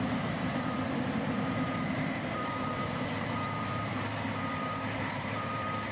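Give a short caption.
Heavy harvesting machine, likely a combine harvester, with its engine running steadily.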